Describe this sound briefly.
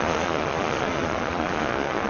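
Steady rush of sea water and waves, with wind on the microphone.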